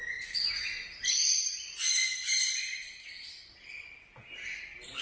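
A flock of small parrots, cockatiels among them, calling with repeated shrill, high-pitched screeches, several calls overlapping in bursts.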